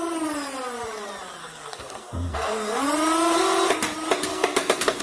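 NERF Rival Perses MXIX-5000 motorized blaster: the whine of its flywheel motor falls as the wheels spin down, then rises again as they rev back up about two seconds in. About four seconds in it fires a rapid burst of foam balls, about eight shots a second.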